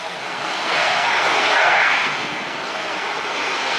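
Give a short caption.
Two Kawasaki T-4 jet trainers' F3 turbofan engines running on the runway.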